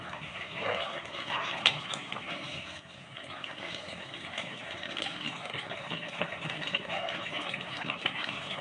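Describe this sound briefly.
Fish and vegetable curry boiling in an open pan.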